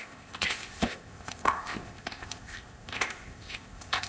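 Hands squishing and kneading a large mound of black slime, giving a run of irregular sharp sticky pops and squelches.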